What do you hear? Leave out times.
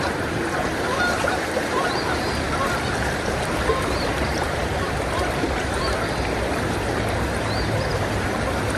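Creek water rushing steadily over a rippled, fast-flowing stretch.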